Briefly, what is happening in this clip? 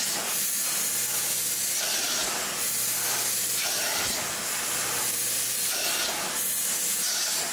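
Aqua Pro Vac carpet extractor spraying and sucking through its clear hand upholstery tool as it is drawn over a cloth car seat: a steady suction hiss that swells with each pass, with a low hum that comes and goes.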